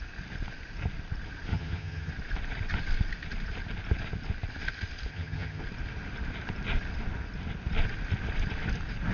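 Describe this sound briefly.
Mountain bike descending a dirt trail at speed: tyres rumbling over dirt and stones, the bike rattling and knocking over bumps, with wind on the microphone.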